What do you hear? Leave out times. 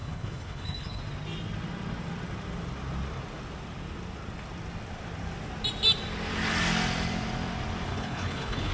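Street traffic: motor vehicles running and passing with a steady engine rumble.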